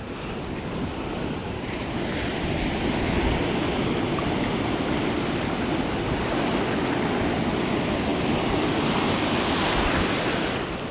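Ocean surf washing in around a microphone held at the water's edge: a continuous rush of breaking waves and foam that builds after a couple of seconds and eases near the end.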